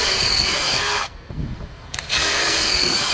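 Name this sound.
drill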